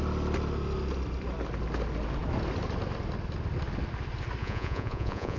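Yamaha scooter engine idling steadily, then pulling away about half a second in, its low running note turning into a rapid, uneven pulsing as the scooter moves off.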